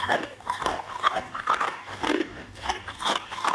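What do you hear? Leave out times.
Hard clear ice cubes being bitten and crunched between the teeth.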